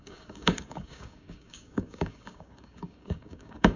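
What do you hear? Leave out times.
Fingers tapping and picking at a cardboard box, giving a handful of scattered light knocks.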